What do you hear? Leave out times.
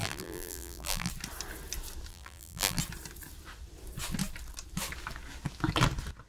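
Hand-pumped trigger spray bottle misting water onto hair: a run of short, irregular spritzes, with soft sounds of the hair being handled between them.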